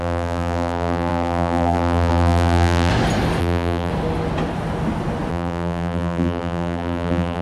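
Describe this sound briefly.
Vintage trams rolling along street track, their steel wheels rumbling on the rails.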